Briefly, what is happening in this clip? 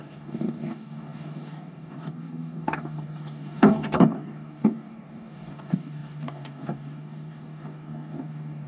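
Scattered clicks and knocks of hand work at a van's gearbox and clutch hydraulics, over a steady low hum.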